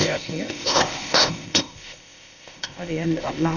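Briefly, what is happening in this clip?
Frying tripe and greens sizzling in an aluminium wok.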